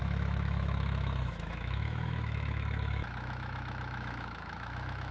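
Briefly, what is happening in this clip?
Land Rover 110's V8 engine working at low speed as the vehicle crawls over rocks.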